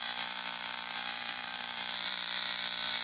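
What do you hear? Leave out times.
Handheld electric percussion massager (a 'hit massage' device) buzzing steadily as its tip is pressed against the face, giving fine rapid vibration to the skin and muscles.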